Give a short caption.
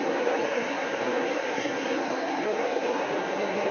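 Btali electric high-pressure washer running steadily, its motor-driven pump humming under the hiss of the water jet striking the shed floor.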